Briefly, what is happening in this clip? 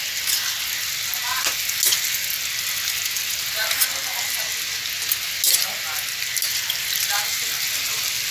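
Chicken and vegetable stew simmering in a ceramic-coated frying pan, a steady bubbling hiss.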